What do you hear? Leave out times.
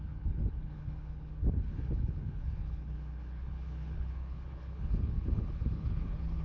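Steady diesel engine hum as a John Deere tractor pulling a grain cart drives off across the field.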